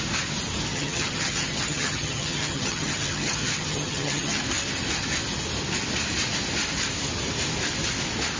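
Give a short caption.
Freight train of open-top coal wagons rolling past: a steady rumble of steel wheels on rail, with a regular clickety-clack as the wheelsets cross rail joints.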